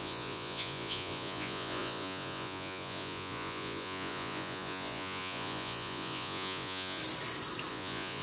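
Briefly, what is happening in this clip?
Kitchen faucet sprayer running onto a stainless steel sink, rinsing dish-soap foam down the drain: a steady hiss and splash that swells and fades as the spray moves around the basin.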